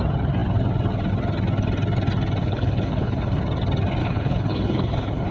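Car interior while driving: the engine's steady low hum and road noise heard inside the cabin.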